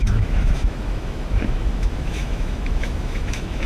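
A few faint, scattered clicks and soft ticks over a quiet background hiss, like small handling and movement noises. There is the tail of a spoken word at the very start.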